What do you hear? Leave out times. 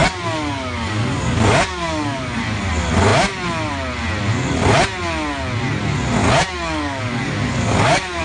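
Cagiva C594 500cc two-stroke V4 Grand Prix engine warming up.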